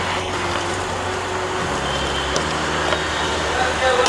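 Steady low hum with a hiss.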